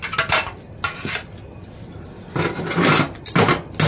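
Metal clanks and scrapes of a cast-iron wood stove's round hob lid being lifted and set back into its burner opening with a metal lid lifter. There are several separate knocks, a cluster a little past halfway and the sharpest near the end.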